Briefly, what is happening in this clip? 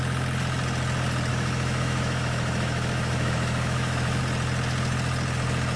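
Dongfeng 244 tractor's diesel engine running steadily while pulling a plough, heard from the driver's seat.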